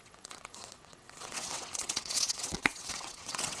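Plastic-sleeved trading card booster packs crinkling as they are handled and moved about, growing busier after about a second, with a couple of sharp clicks about three seconds in.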